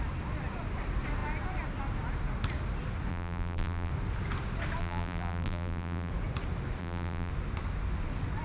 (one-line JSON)
{"title": "Taoying Rd., Taoyuan City - In the park", "date": "2013-09-11 07:44:00", "description": "in the Park, Traffic Noise, Woman talking, Play basketball, Sony PCM D50 + Soundman OKM II", "latitude": "24.99", "longitude": "121.32", "altitude": "97", "timezone": "Asia/Taipei"}